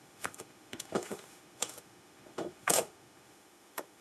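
Glitter slime being stretched and poked by fingers on a table, giving irregular sticky clicks and little pops, about eight or ten in all, the loudest about three seconds in.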